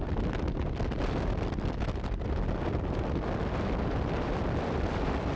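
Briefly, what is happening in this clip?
Freefall air rushing past and buffeting the camera microphone.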